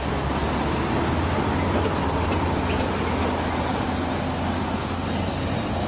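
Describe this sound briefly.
Steady city street noise of traffic.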